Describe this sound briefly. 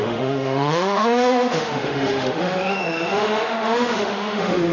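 Rally car engine revving hard and dropping back again and again through gear changes as it drives the stage.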